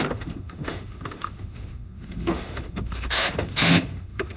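Compact cordless reciprocating saw run in two short bursts about three and a half seconds in, cutting into a mini-split air conditioner's indoor unit, with clicks and clatter of the unit's metal and plastic being handled.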